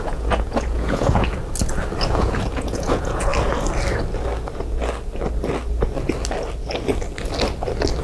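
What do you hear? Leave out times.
Close-miked biting, crunching and chewing of a fried BHC Bburing hot dog.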